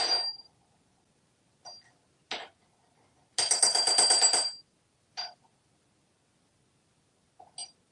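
A metal spoon held in an African grey parrot's beak clinking against a sink basin: single ringing clinks, then a fast rattle of rapid taps lasting about a second near the middle, then a few more clinks.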